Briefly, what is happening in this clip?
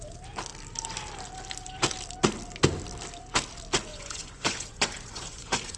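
Water running from a tap onto a cloth being hand-washed, scrubbed and squeezed.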